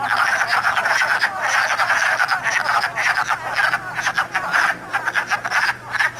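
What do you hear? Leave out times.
Breeding chorus of many male wood frogs calling at a pond: dense, overlapping short calls with no break.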